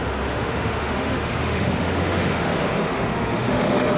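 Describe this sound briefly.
Road traffic at a roundabout: diesel lorries and cars passing.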